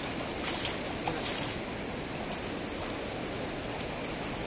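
Steady rushing of shallow river water around an elephant being bathed, with a couple of brief swishes in the first second and a half.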